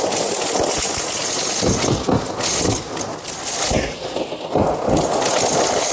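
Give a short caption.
Small hard, dry bits of loose debris clinking and crackling in irregular bursts.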